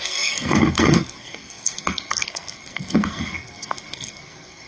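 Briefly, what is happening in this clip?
A person chewing a mouthful of bamboo-shoot stew close to the microphone, with irregular crunching bites and wet mouth clicks.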